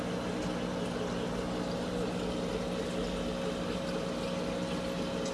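Reef aquarium's pump running with a steady hum under an even rush of circulating water.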